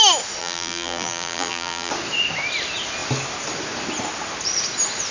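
A young child's short, high-pitched squeal that rises and falls, right at the start. After it comes a quiet outdoor background with a few faint bird chirps.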